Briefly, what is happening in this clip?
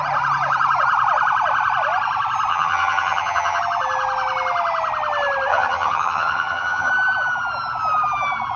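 Several police sirens on Fox-body Mustang SSP police cars sounding at once and overlapping.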